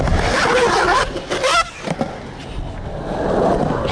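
Skateboard wheels rolling on a concrete skatepark bank. The rumble is loud for the first two seconds, fades, swells again as the rider carves back down, and a sharp clack of the board on the concrete comes just before the end.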